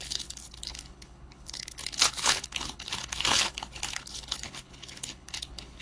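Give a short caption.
Foil trading-card booster pack wrapper being torn open and crinkled by hand.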